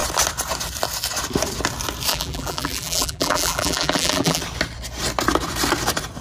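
Paper parts envelope of carburetor gaskets being torn open and handled, giving short paper crackles and tears, with a cluster of sharper ones about halfway through.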